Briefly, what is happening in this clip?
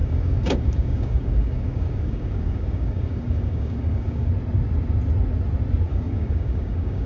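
Car cabin noise while driving slowly: a steady low engine and road rumble, with a few faint sharp clicks.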